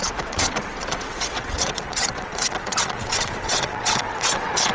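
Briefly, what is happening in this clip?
Hand ratchet wrench clicking as it tightens a car battery terminal clamp.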